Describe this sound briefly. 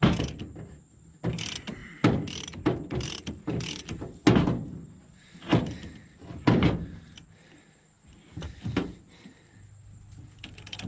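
A ratchet wrench turning the screw of a C-frame U-joint press to force U-joint caps out of a drive shaft yoke: runs of rapid ratchet clicking.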